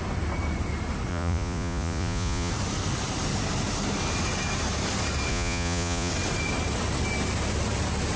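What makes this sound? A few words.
car wash water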